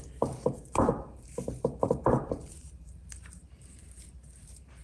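Hand slapping and pressing wet ground-meat mixture on a wooden cutting board: about ten quick, soft thumps over the first two and a half seconds, the loudest about a second in, then only faint handling sounds.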